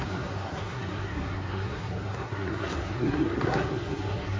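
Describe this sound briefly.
Vegetable stew simmering in a pan over a steady low hum, with a few soft clicks and scrapes as a spoon turns spinach leaves into it.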